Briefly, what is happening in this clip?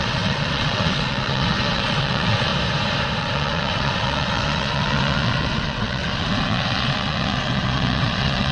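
Claas Lexion 780 combine harvester running while cutting wheat: a loud, steady drone of engine and threshing gear with a high, steady whine over it.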